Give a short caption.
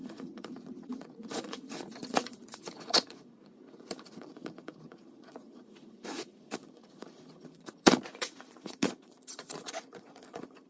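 Bar clamps clicking and clattering as they are set and tightened around a glued stack of wooden blocks: many scattered sharp clicks and knocks.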